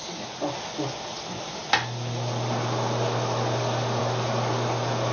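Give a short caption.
Shower running.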